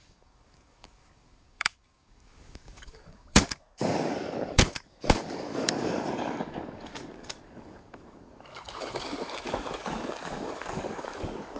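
Shotguns firing about four times within a few seconds at waterfowl, the second and third shots the loudest, with rustling between the shots.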